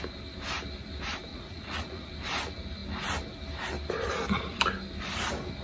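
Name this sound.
paint stick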